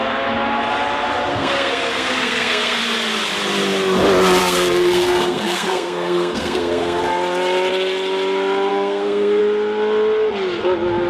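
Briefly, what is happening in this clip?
Racing car engines at full throttle, the pitch climbing in long sweeps and dropping sharply at each gear change, again and again.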